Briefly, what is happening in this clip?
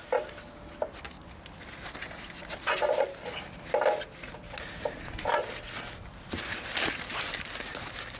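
Steel hydraulic quick-coupler fittings and hose ends clinking and clacking, metal on metal, as the hammer's hoses are coupled to the skid steer's auxiliary lines. Several sharp clinks are scattered through it.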